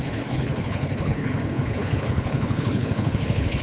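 Road traffic with a motor vehicle engine running close by, a low throb that pulses more strongly in the second half.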